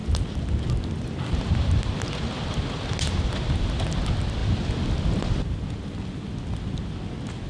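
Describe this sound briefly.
Open wood-log fire burning, crackling with scattered sharp pops.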